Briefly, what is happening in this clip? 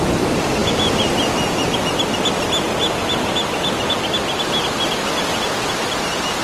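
Wind gusting through a field of young wheat: a rushing noise that swells and eases.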